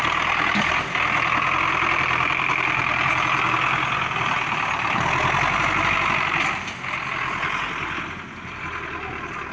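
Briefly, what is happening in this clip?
Belarus tractor's diesel engine running under load as it pulls a trolley heavily loaded with sugarcane up a dirt slope, loud while close.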